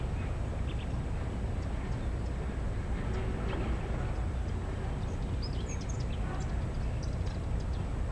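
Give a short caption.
Outdoor ambience: a steady low rumble with scattered high bird chirps, in several short clusters.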